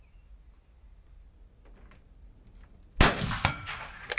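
A single scoped bolt-action rifle fired once about three seconds in: one sharp, loud shot with a ringing tail, followed by a few sharp metallic clicks near the end.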